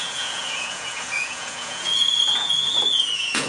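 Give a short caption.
Electric hoist motor whining with a high, steady tone that drifts slightly in pitch as it lifts a metal toolbox on a chain and hook.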